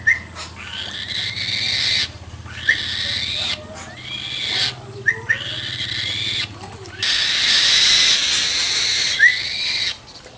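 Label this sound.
falcon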